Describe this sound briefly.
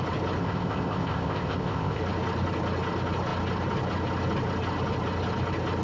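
Truck engine idling steadily, a low, even drone.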